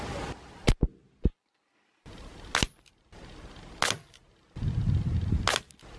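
Beeman QB Chief .22 PCP air rifle firing a string of about six sharp shots, each a short crack, some followed closely by a smaller click, with dead silences between them.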